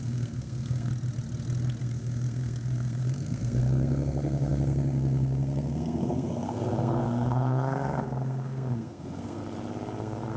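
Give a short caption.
2014 Ford Mustang 3.7 L V6 exhaust, with long-tube headers, an H-pipe, a muffler delete and a ghost cam tune.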